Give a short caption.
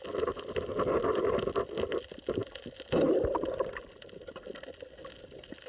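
Muffled underwater sound through a waterproof camera housing.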